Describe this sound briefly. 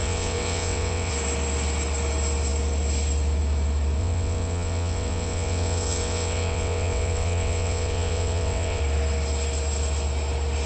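Long Island Rail Road diesel locomotive idling steadily, a low drone with a steady high whine above it.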